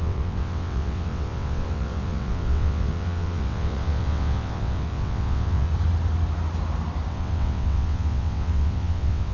Soundscapes > Indoors
Inside apartment building
In this recording, i'm located inside a living room. It is so quiet you could hear a pin drop. You are still able to pick up the sounds of cars driving by because I'm sitting next to the balcony.